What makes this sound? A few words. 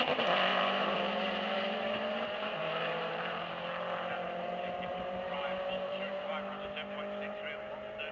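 race car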